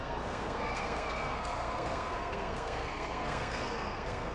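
Badminton play in a large sports hall: several sharp clicks of rackets striking shuttlecocks and short high squeaks of court shoes over a steady din.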